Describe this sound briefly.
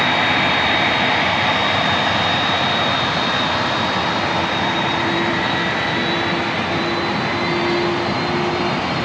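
Airbus A330 airliner's jet engines running at low taxi power as it taxis past.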